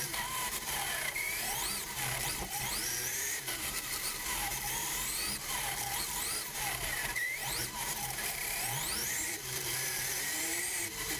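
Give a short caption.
Radio-controlled touring car's motor and drivetrain heard on board, whining up and down in pitch again and again as the car speeds up and slows around the track, over a steady rush of noise.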